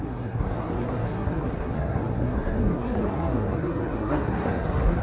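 Wind blowing on the microphone, mixed with ocean surf washing against the jetty rocks, as a steady noise.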